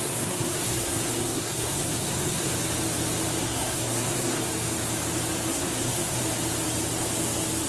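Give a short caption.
Steady hum and hiss of a running Walter Helitronic Vision CNC tool grinder and the machinery around it, with a low steady tone under an even hiss.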